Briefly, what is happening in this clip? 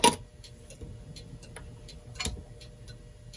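Small metal clicks and taps of a screwdriver and screws being worked on a clock movement.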